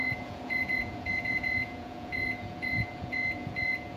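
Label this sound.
microwave beeper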